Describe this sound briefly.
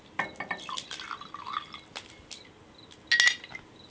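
Scattered sharp clicks, knocks and light clinks of small hard objects being handled on a table, with bits of rustling in between.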